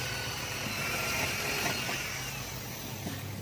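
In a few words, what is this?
electric drill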